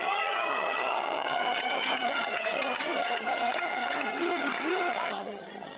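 Players' voices shouting across a football pitch during play, over a steady held tone, with a rapid run of sharp clicks in the middle; the sound cuts off abruptly near the end.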